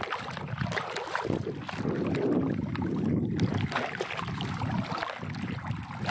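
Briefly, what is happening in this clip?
Shallow seawater sloshing and splashing, with wind buffeting the microphone.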